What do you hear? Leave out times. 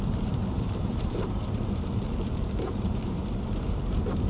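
Steady road noise heard from inside a car at highway speed on wet pavement: tyres hissing on the wet road, with rain falling on the windshield.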